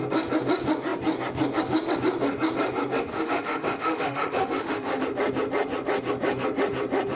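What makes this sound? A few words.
hand file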